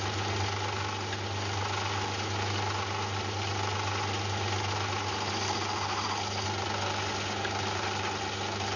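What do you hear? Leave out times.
Myford ML7 lathe running steadily with a strong low motor hum, started just before.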